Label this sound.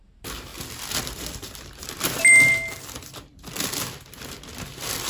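plastic bag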